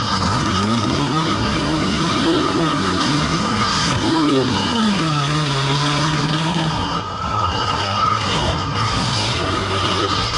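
Demolition derby car's engine revving up and down in a series of quick bursts, then held at steady revs for about two seconds before dropping back, loud from inside the car's cab.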